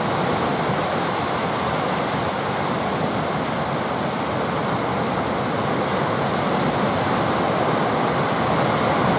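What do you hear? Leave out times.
Small sea waves breaking and washing in over low rocks and sand: a steady rushing surf that swells and eases gently.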